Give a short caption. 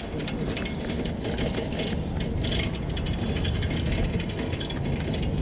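Yulu rental bike rolling along a paved path, its frame and wire front basket rattling and clicking irregularly over a steady low rumble.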